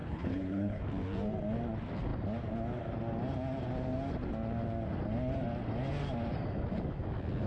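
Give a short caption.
Husqvarna two-stroke dirt bike engine revving hard, its pitch rising and falling repeatedly as the throttle is worked on and off.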